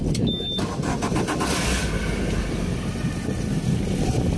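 Boat engine idling, a steady low rumble, with a short high beep about half a second in.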